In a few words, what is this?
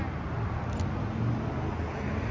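traffic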